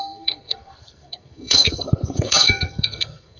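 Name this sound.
hammer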